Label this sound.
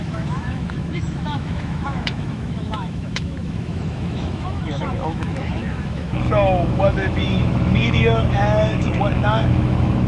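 voices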